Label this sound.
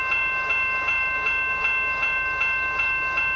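crossing bell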